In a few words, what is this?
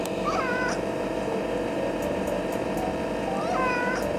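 cat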